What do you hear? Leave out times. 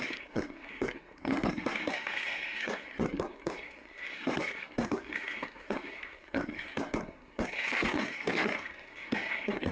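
Fireworks going off in a fast barrage of bangs over a steady crackling hiss.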